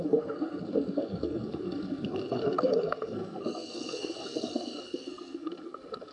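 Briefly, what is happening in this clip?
Scuba diver breathing through a regulator, heard underwater: three long bouts of bubbling exhaled air, with short hissing inhalations between them.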